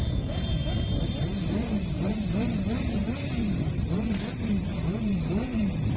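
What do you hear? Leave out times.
Many motorcycle engines running together in a steady rumble, with one engine revved again and again.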